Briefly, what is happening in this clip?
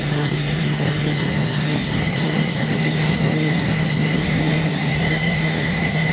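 Motorcycle engine running steadily while riding, heard from a camera mounted on the bike, over a steady rush of wind and road noise.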